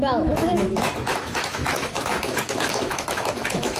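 A small group clapping hands, quick uneven claps starting about a second in, with children's voices just before.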